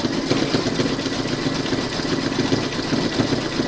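Computerised embroidery machine stitching out a design in the hoop: a steady run of rapid, even needle strokes that starts and stops abruptly.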